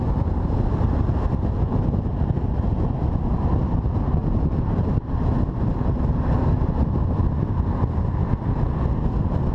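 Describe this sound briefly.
Motorcycle cruising at motorway speed, heard from on the bike: a steady rush of wind buffeting the microphone over the engine and road noise.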